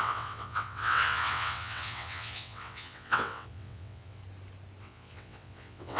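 Close rustling and crinkling as hands handle a rubbery zippered pouch over a tray of slime strewn with sequins and beads, with a sharp click about halfway through and more rustling near the end.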